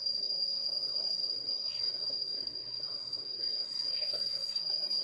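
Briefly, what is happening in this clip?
Insects singing in a steady, unbroken high-pitched drone that grows slowly louder.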